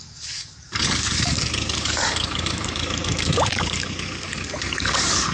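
Pond water splashing and sloshing around a hand holding a large fish in the water and letting it go. It starts about half a second in, has a few sharper splashes in the middle, and cuts off suddenly near the end.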